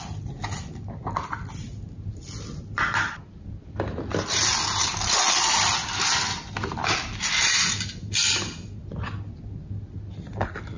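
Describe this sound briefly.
Sequins, glitter and sprinkles rattling inside hard plastic containers as they are shaken and tapped out into a glass dish of slime.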